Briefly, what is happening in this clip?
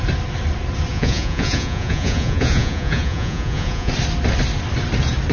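A long train of PKP Cargo open freight wagons rolling past close by: a steady low rumble with continuous clatter of the wheels over the rail joints.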